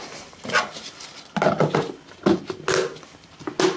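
Plastic food-storage box being handled as its lid is pressed on: a string of sharp clicks and knocks, a few with a short ring, the sharpest near the end.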